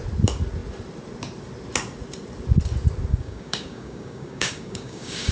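Scattered faint clicks and taps, with one low thump nearly three seconds in, then a soft breath drawn in near the end.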